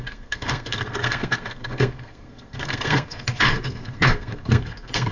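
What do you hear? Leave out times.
3D-printed plastic jet engine model being handled: plastic parts clicking and knocking.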